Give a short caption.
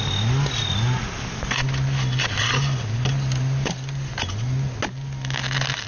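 Long-handled steel digging blade chopping into soil and bamboo roots around a bamboo shoot.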